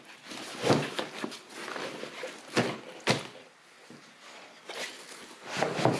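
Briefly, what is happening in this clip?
Bags being pushed into a Pelican V700 Vault hard plastic case and secured with Velcro straps: a string of rustles and thunks against the case, with about seven sharper knocks.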